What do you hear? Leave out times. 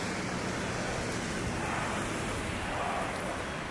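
Wind rushing steadily on the microphone, with a faint low steady hum beneath it.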